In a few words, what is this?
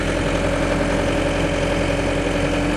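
skid steer engine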